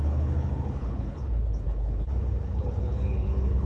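Semi truck's diesel engine droning low and steady inside the cab, with road noise, as the truck pulls onto the highway.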